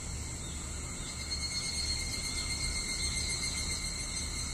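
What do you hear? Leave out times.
Higurashi cicadas (Tanna japonensis) calling as a steady high ringing.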